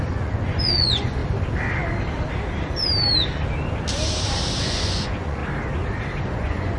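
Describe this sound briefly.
Oriental magpie-robin singing.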